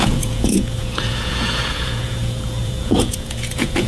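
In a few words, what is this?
felting needle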